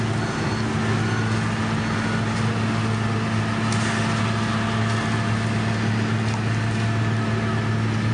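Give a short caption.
Diesel engines of a road paver and a dump truck running steadily at work.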